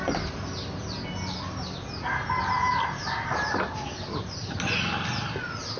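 A rooster crowing, a held call of about a second and a half starting some one and a half seconds in, with a shorter call near the end. Under it runs a steady series of rapid high chirps, about five a second, and a few light knocks of drinking glasses being handled.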